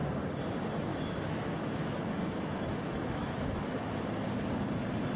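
Steady outdoor wash of wind and water, with a faint low hum underneath.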